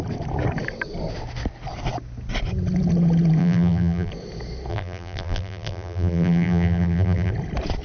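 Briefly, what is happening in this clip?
Underwater sound: splashing as the camera goes under.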